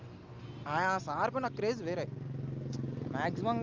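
A man speaking, with a steady engine hum from a motor vehicle running underneath, clearest in a short pause about two seconds in.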